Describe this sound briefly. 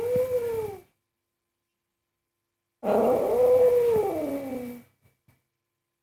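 Domestic cat giving two drawn-out angry yowls.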